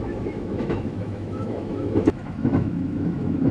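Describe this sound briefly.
Running noise of the Sunrise Izumo sleeper train heard from inside a cabin: a steady rumble of wheels on rail.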